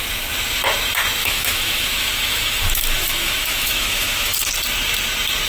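Quail eggshells cracked by hand over an aluminium idli plate: a few small, sharp cracks and clicks, one cluster about half a second in and another near the end.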